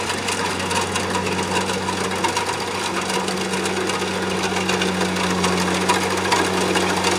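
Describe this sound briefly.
A Kubota rice combine harvester's diesel engine running steadily at an even speed, with a low hum.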